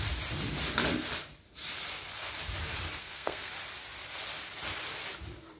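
Thin plastic bag rustling and crinkling as it is pulled over the hair and tied at the back, with a brief pause about one and a half seconds in.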